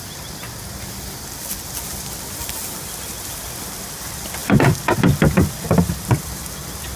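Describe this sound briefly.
Goats scuffling.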